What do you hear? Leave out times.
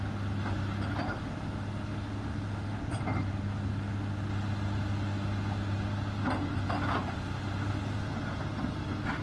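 Komatsu PC300 hydraulic excavator's diesel engine running steadily under working load as it digs and dumps earth, with several sharp knocks of the bucket against soil and rock scattered through.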